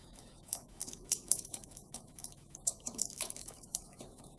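Small irregular clicks and rattles of white plastic push-on wire connectors being handled and pushed together as the new tumble-dryer heater's wiring is joined wire for wire.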